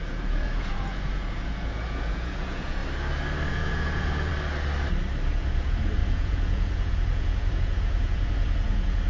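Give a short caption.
Jeep Wrangler running off-road, a low engine rumble heard through a camera mounted on the vehicle.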